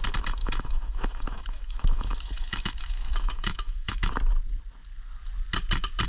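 Airsoft rifle, an HPA-powered MTW replica, firing a series of short rapid bursts, with a dense burst near the end.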